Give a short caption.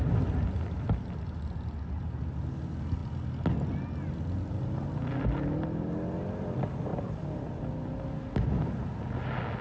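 Distant fireworks going off: about a dozen sharp bangs at irregular intervals.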